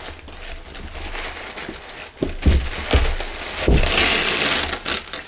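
Packaging crinkling and rustling as statue parts are unpacked, with a few dull knocks about two and a half to three and a half seconds in, followed by a louder rustle.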